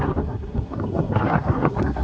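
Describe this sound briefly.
Strong gusty wind buffeting the microphone.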